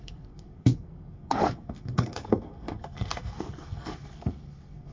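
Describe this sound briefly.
A cardboard trading-card box handled and opened by hand.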